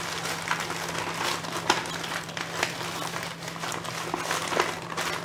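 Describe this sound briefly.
Plastic poly mailer bag crinkling and rustling as hands handle it and pull it open, with many irregular sharp crackles.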